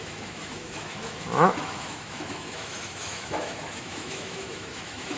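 Steady background hiss of room noise, broken by one short spoken word about a second in and a faint, brief pitched sound about three seconds in.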